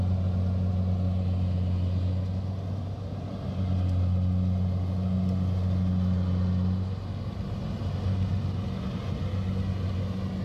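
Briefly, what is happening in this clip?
Kubota DC-70G rice combine harvester running under load as it cuts and threshes rice, a loud, steady low engine hum.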